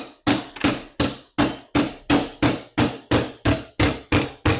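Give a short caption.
Small hammer striking a copper strip clamped in a steel hobby vise, folding it over.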